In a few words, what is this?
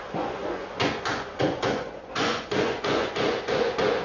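scraping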